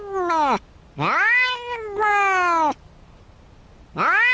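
A grey cat giving long, drawn-out meows that rise and then fall in pitch. One meow tails off at the start, a long meow with a short break follows about a second in, and another begins near the end.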